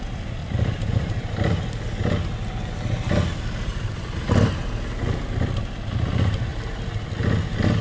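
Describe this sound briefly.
Motorcycle engine at low speed, its note swelling and falling in many short, uneven pulses as the throttle is worked through slow cone weaving.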